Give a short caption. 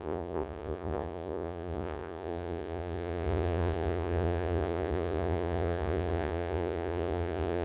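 A motorbike engine running steadily while riding down a steep, winding hill road. The level dips briefly.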